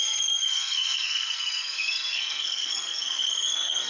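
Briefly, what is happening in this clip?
Steel wheels of Amtrak Superliner passenger cars squealing against the rails on a curve as the train rolls slowly past: a wavering, high-pitched screech of several pitches at once.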